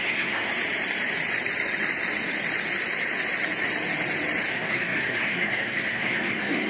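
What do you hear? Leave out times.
Steady rush of running water, even throughout, with faint voices in the background.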